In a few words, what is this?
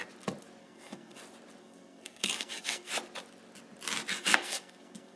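vegetable slicing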